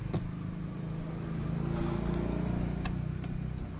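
A motor vehicle's engine running with a steady low hum that swells a little mid-way and eases off, with two small plastic clicks from handling the RC truck.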